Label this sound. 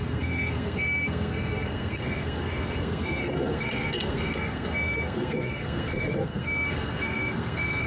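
backup alarm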